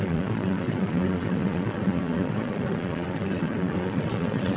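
Rice, dried anchovies and peanuts sizzling in a wok as a spatula stirs and scrapes through them, over a steady low hum.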